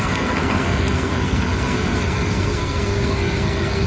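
Steady car engine and road noise from a vehicle on the move, a low even rumble with a faint steady hum coming in about halfway through.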